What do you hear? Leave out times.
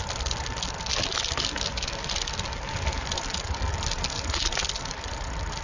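Bicycle riding on a paved path: a steady low rumble of tyres and wind, broken by sharp rattling clatters as the bike goes over bumps.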